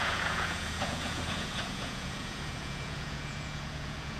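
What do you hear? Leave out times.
Heavy diesel engines of a wheel loader and a truck running steadily.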